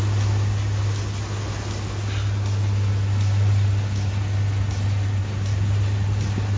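A boat's motor running with a steady low drone, over the rush of wind and water as the boat moves across choppy sea.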